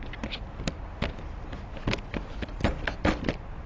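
Hands pressing and patting naan dough flat on a plastic chopping board: a string of irregular soft taps and knocks, several of them bunched between about two and three and a half seconds in.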